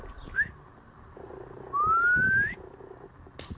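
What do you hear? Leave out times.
A dog whining.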